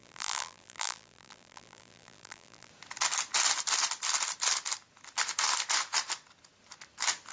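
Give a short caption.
Plastic layers of a Witeden Mixup 3x3 speedcube clicking as they are turned by hand.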